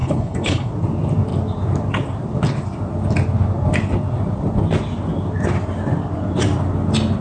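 Close-miked eating: chewing soft food (scrambled egg and shrimp), with about a dozen irregular wet mouth clicks and lip smacks over a low steady hum.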